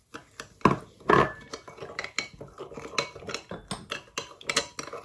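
Metal spoon clinking and scraping against a small glass bowl while stirring melted butter with warm liquid, a run of quick irregular clinks with two louder knocks about a second in.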